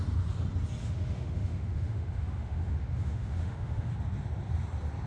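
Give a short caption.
Long freight train of autorack cars rolling past at close range: a steady, loud low rumble of steel wheels on the rails.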